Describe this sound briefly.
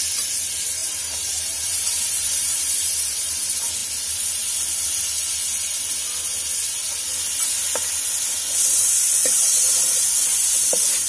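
Shelled green peas tipped into a steel kadhai of potatoes frying in ghee and masala, setting off a loud sizzle that starts suddenly.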